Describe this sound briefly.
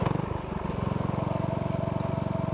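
Predator 212cc single-cylinder engine on a Doodle Bug mini bike, fitted with an aftermarket header and muffler, running under load while riding. It holds a steady note for long stretches.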